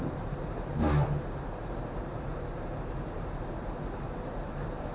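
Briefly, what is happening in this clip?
Steady low running of an idling diesel truck engine.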